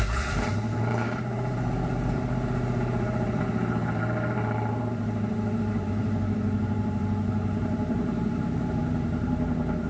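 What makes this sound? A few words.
car exhaust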